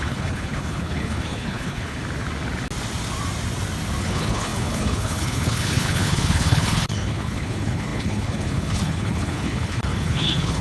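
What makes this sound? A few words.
traffic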